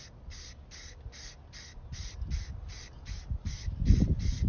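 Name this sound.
spray paint can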